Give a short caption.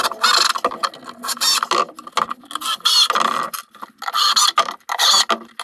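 Pine boards being set down and knocked into place, a series of knocks and thuds.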